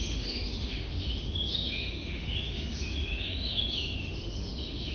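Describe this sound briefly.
A dense chorus of many small birds chirping and twittering together.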